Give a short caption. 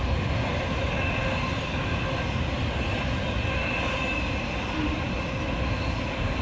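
Double-stack container cars of a Norfolk Southern intermodal freight train rolling past steadily: a continuous rumble of wheels on rail with steady high-pitched wheel squeal above it.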